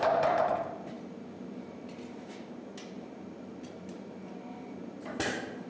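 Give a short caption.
Ken's Custom Iron 75 pneumatic power hammer forging hot steel in a fast run of blows.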